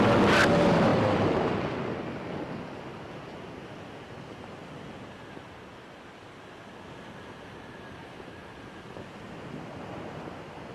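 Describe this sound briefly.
Heavy wind buffeting on the microphone of a kite-lifted camera, with a low droning buzz, in two long loud stretches.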